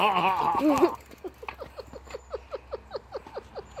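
A man's loud, warbling yell for about the first second, then a quick run of short, high, falling chirps, about five a second.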